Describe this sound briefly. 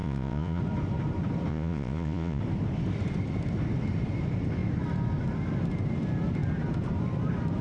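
Cabin noise of a United Boeing 777-200 on final approach and landing: a steady, loud low rumble of engines and airflow.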